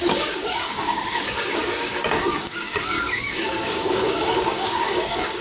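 Sliced bitter melon (ampalaya) sizzling in a frying pan as it is stirred with a spatula, with a few sharp clicks of the spatula against the pan, the loudest a quick double click about two seconds in.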